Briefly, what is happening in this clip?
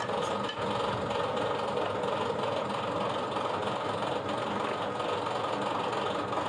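Motor-driven firewood splitter running steadily, a continuous mechanical drone at an even level.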